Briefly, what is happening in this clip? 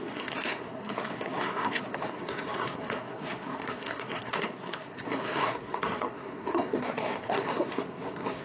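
Packaging being handled as a fashion doll is worked free of its cardboard display box: rustling and crinkling with many small clicks and taps.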